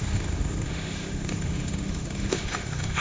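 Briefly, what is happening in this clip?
Steady low rumble of wind and road noise while riding a bicycle on concrete.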